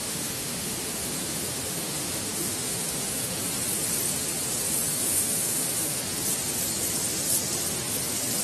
Sigale, Frankreich - Boulevard du Cross, Alpes-Maritimes - Life in a meadow, some cars passing by
Boulevard du Cross, Alpes-Maritimes - Life in a meadow, some cars passing by.
[Hi-MD-recorder Sony MZ-NH900, Beyerdynamic MCE 82]